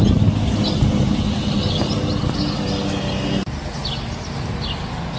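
Big-turbo 3.8-litre V6 of a Hyundai Genesis idling steadily, with a brief dip in level a little past halfway.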